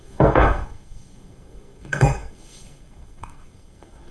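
A few soft knocks and light clinks of tableware: a ceramic bowl handled on a wooden table and a metal fork picked up, with the two louder knocks about half a second and two seconds in.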